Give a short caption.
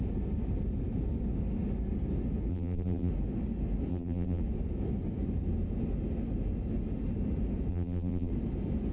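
Jet airliner's turbofan engines and airflow during the climb after takeoff, heard inside the cabin as a steady low rumble with a faint steady whine above it.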